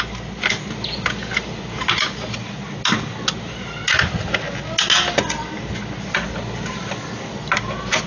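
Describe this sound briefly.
Irregular metallic clicks and clinks of an 8 mm spanner loosening and removing the bolts on a Yamaha Mio scooter's CVT cover.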